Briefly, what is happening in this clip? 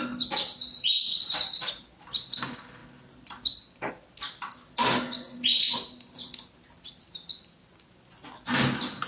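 Canary hen calling to the male, a breeding-condition solicitation call. Repeated chirps, each a quick downward-sweeping note, mixed with held high trills.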